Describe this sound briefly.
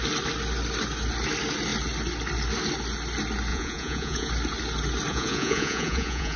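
Muddy floodwater pouring steadily through a storm drain grate as the leaf clog is cleared, a constant rushing noise over a deep rumble.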